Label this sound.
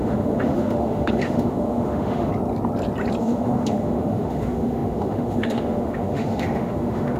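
ambient noise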